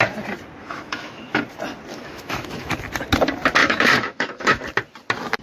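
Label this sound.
ladle and pot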